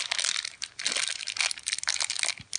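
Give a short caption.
Small clear plastic bag crinkling as it is handled and opened: a continuous run of irregular crackles.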